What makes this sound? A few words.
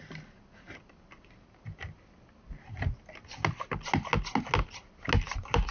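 pressure sprayer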